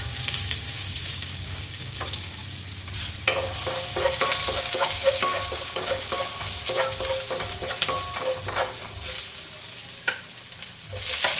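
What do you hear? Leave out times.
Garlic, ginger, onion and tomato sautéing in hot oil in a stainless wok: a steady sizzle with scrapes and knocks as they are pushed off a plate and stirred with a wooden spatula.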